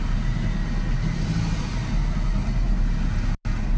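Steady low engine rumble and road noise inside a car's cabin as it drives. The sound cuts out for an instant about three and a half seconds in.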